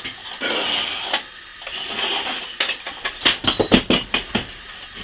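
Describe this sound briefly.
Glass and metal parts of a Pyrex glass percolator clinking, tapping and scraping as they are taken apart and set down on a glass tabletop.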